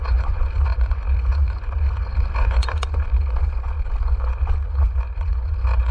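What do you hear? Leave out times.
Wind buffeting a GoPro action camera's microphone while mountain biking on a dirt trail: a steady, loud low rumble with the rough rustle of tyres over dirt and gravel.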